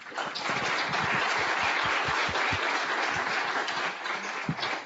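Audience applauding, a dense patter of many hands clapping that swells in the first second or two and gradually dies away near the end.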